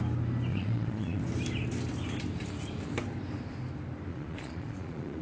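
Birds chirping in short, repeated calls over a steady low hum, with a single sharp click about three seconds in.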